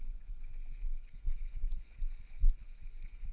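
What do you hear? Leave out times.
Wind buffeting the microphone in low, irregular gusts, with a faint steady high-pitched hiss and a few light clicks.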